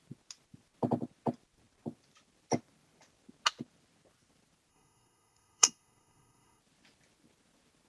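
Mostly near silence, broken by faint scattered clicks and light scrapes from a small knife and fingers pushing the glued end of a rattan strip under the wrap on a yumi (Japanese bow). The sharpest click comes about two thirds of the way in.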